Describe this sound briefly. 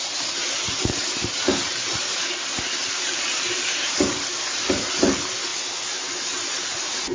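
Ground beef sizzling in a non-stick skillet as a steady hiss, with scattered clicks and taps of a utensil breaking up the meat against the pan.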